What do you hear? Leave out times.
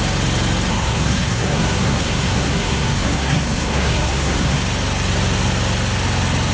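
Engine of an all-terrain vehicle on low-pressure tyres running steadily under load as it drives, heard from on board.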